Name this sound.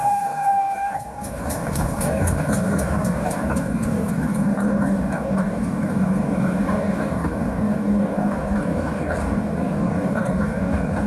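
steam train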